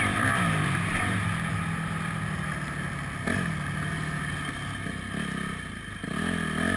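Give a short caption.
Motocross dirt bike engine revving up and down, its pitch rising and falling again and again as the rider opens and closes the throttle around the track, heard from the rider's helmet camera.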